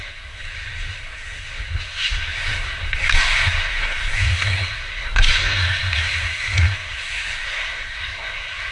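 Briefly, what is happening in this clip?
Hockey skates scraping and carving on ice in a hiss that swells and fades. Sharp clacks of stick on puck or puck on boards come through it.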